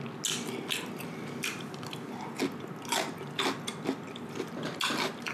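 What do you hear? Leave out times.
Close-miked chewing of raw cucumber spears.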